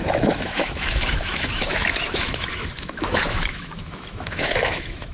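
A hooked fish splashing at the water's surface in several irregular bursts as it is reeled in.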